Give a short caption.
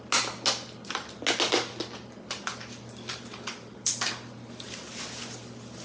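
Irregular clicks, taps and rustles of close handling.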